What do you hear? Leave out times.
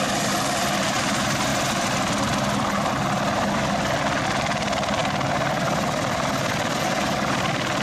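Airbus AS355F2 Ecureuil 2 twin-turbine helicopter with two Allison C20F turboshafts, running steadily and loudly as it lifts off into a hover and climbs away, with a thin high turbine whine over the rotor noise.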